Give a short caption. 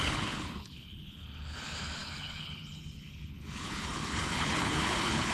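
A person blowing long breaths onto campfire coals to rekindle the fire under freshly laid sticks.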